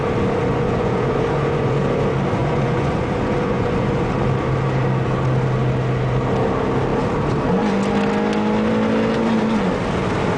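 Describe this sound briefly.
Car engine and tyre noise heard from inside the cabin while driving fast on a wet road.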